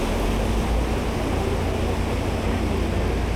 Maastricht, Pays-Bas - Sint-Servaas bridge
A long quiet walk on the Sint-Servaas bridge. At the beginning, I'm walking along the hundred bikes. After, as three barges are passing on the Maas river, the bridge is elevating. Bikes must drive on a narrow metallic footbridge. Boats passes, two are producing big engine noise, it's the third time I spot the Puccini from Remich, Luxemburg. When the bridge descends back, the barrier produces a specific sound to Maastricht.